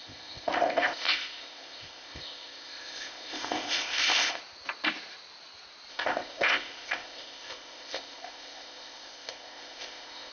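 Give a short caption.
Irregular knocks and short clatters of wooden pieces being handled and set down, over a steady high chirring of insects.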